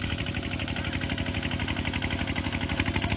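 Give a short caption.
Kubota two-wheel walking tractor's single-cylinder diesel engine running steadily under load while pulling a disc plough through dry soil.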